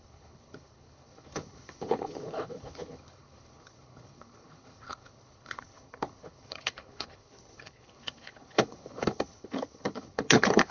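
Hard plastic clicks, knocks and scraping as a Ryobi 18V battery's cell pack is pushed and worked back into its plastic case, a tight fit. Scattered sharp clicks, with a stretch of scraping about one and a half seconds in and a louder, longer stretch of clicking and scraping near the end.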